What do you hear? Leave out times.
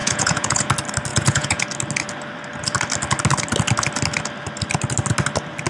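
Fast typing on a computer keyboard: a rapid, uneven run of key clicks as a line of text is typed.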